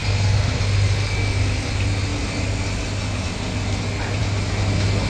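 Steady low drone of a car ferry's engines and machinery, heard from inside the passenger deck.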